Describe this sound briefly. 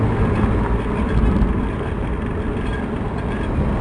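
Continuous rumble and rattle of a bicycle rolling over rough, cracked city pavement, carried into a bike-mounted camera.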